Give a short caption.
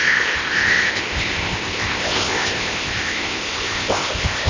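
Sea waves washing onto the shore, with wind buffeting the microphone and a low steady rumble underneath.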